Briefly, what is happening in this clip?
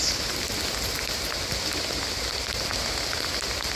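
Steady rain falling, an even hiss with scattered sharp ticks of drops close by and a few short flurries of rapid ticking.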